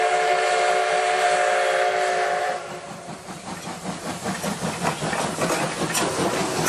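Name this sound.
steam locomotive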